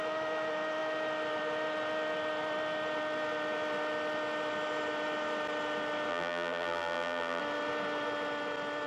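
A football commentator's long drawn-out "gooool" goal cry: one held, shouted note that sags slightly in pitch for about ten seconds before breaking off, over stadium crowd noise.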